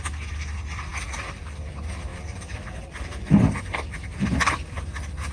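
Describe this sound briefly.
Handling noise from an air-ride tank being set on and moved about on a pickup's hood.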